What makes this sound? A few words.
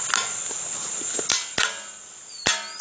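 insects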